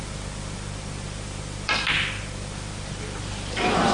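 Snooker cue tip striking the cue ball in a single sharp click, about two seconds in, with a brief ring after it, over a low steady hum. It is a safety shot played on the pink.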